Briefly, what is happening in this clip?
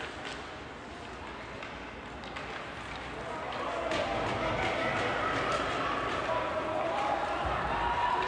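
Ice hockey play in a large, echoing arena: scattered sharp knocks of puck and sticks against the ice and boards.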